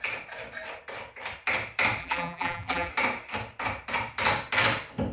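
Quick, even clicking, about four or five clicks a second, as the mini mill's drawbar is turned at the top of the spindle to free the R8 tool holder. It gets louder about one and a half seconds in and stops shortly before the end.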